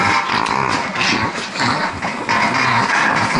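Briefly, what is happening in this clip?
A pack of chihuahuas making dog noises, growls among them, as they crowd around a feeding plate they have just licked empty of meat.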